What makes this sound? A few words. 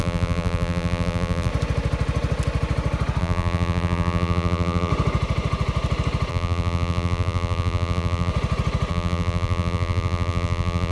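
scooter engine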